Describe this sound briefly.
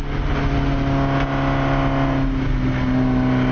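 Race car engine heard from inside the cabin on track at speed. Its pitch climbs under throttle and drops back several times.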